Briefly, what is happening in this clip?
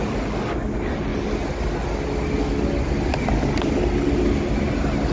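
City street traffic: a motor vehicle's engine running steadily.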